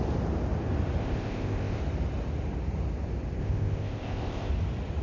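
Wind blowing across the microphone, a steady low rush, with the sea washing against the jetty.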